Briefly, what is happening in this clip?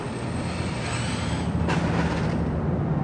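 A dog barking in single barks, about fourteen of them at irregular intervals.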